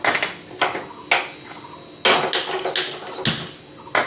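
A series of about six sharp clatters and knocks, the sound of metal kitchenware such as pots, a pan or utensils being handled.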